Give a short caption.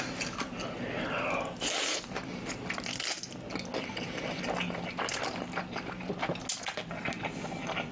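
Close-miked eating of jjolmyeon, chewy cold noodles with a crisp fried topping: slurping and wet chewing, broken by many short crunches.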